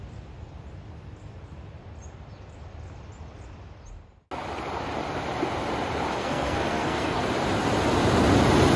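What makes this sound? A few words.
ocean waves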